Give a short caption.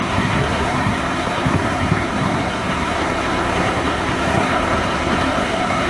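Kubota B7800 tractor's three-cylinder diesel running steadily under load, driving a three-point-hitch PTO post-hole auger that bores into the ground.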